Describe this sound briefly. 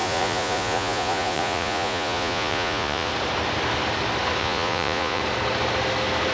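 Steady loud rushing machine noise of a self-propelled modular heavy-haul trailer's power pack and hydraulics running while it is maneuvered by remote control, with a faint hum under the rush.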